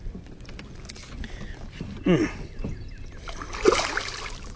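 A big hooked largemouth bass thrashing and splashing at the surface right beside a kayak, with a loud splash about four seconds in. A short grunt-like vocal sound comes a couple of seconds in.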